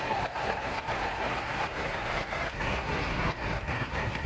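A large audience applauding: a steady, dense wash of many hands clapping at once.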